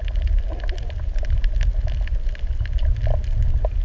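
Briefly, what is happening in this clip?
Underwater ambience picked up by a camera microphone sealed in its waterproof housing below the surface: a steady muffled low rumble of moving water with many small scattered clicks and crackles.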